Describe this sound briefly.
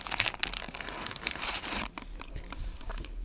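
Biting into a paper-wrapped shawarma with a toasted lavash shell.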